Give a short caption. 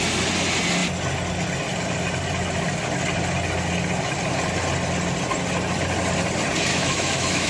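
Kubota DC-70 combine harvester's diesel engine running steadily under load.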